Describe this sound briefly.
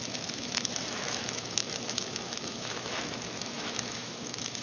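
Campfire of dry sticks stacked in a teepee, burning and crackling with many sharp pops over a steady noisy hiss.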